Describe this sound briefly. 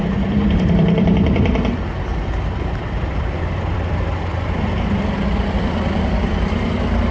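A John Deere 6615 tractor's diesel engine idling steadily.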